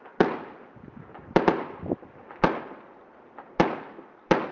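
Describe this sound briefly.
Fireworks display.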